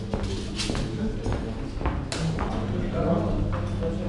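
Indistinct background chatter in a changing room, with scattered sharp clicks and knocks, the loudest about a second in and again a little after two seconds.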